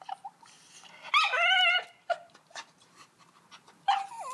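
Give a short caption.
Small white fluffy dog barking.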